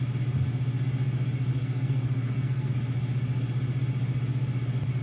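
A steady low hum, even and unbroken, with no other events.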